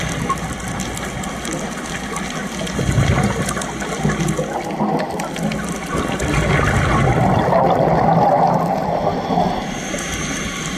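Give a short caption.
Underwater scuba breathing: the diver's regulator hissing.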